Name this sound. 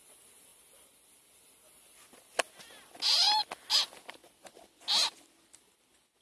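frog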